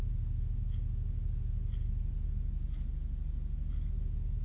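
Steady low electrical hum in the broadcast audio, with a faint tick about once a second.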